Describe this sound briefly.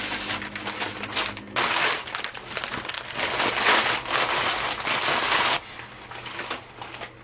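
Florist wrapping paper crinkling and rustling as hands fold it around a flower bouquet, in two long loud spells.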